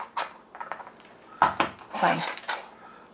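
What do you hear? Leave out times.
Small hard plastic toy pieces clicking and tapping as they are pushed together.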